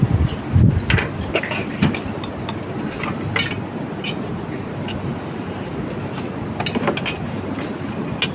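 Spoons and aluminium plates clinking and scraping as cooked rice is served out onto the plates, with a low knock against the wooden deck about a second in. A steady background hiss runs underneath.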